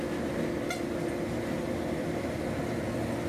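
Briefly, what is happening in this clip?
Heavy engines of road-building machinery running steadily.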